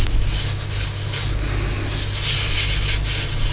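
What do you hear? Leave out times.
Metal knitting needles lightly clicking and scraping, with cotton yarn rubbing over them, as knit stitches are worked one after another; faint and uneven.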